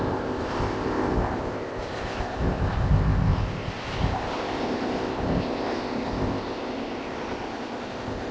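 Gulf surf breaking and washing on the beach, a steady rush, with wind buffeting the microphone.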